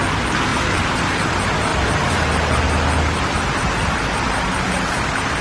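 Steady outdoor background noise with a low rumble of distant road traffic, cutting in abruptly just after the start.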